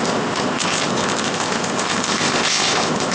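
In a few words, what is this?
plastic bag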